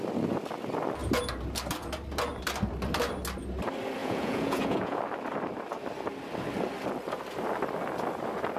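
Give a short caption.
UAZ Bukhanka van driving over a rough dirt track.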